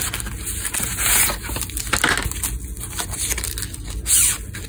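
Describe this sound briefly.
Hands opening a cardboard screen-protector box and handling the glass protector with its paper and plastic wrappings: scattered light taps, rustling, and tearing of paper and film.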